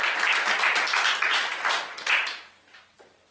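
Audience applauding, a dense patter of many hands clapping that dies away about two and a half seconds in.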